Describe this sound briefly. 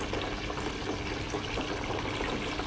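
Steady running and splashing water, like a fountain or small waterfall.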